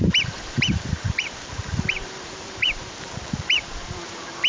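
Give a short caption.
Alpine marmot alarm call.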